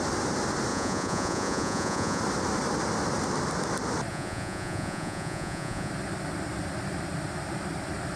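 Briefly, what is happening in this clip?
Water rushing steadily down a waterfall and a rocky mountain stream.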